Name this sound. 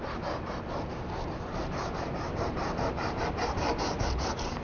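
sandpaper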